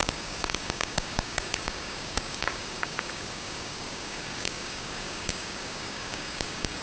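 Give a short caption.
Radio static from an analog FPV video receiver.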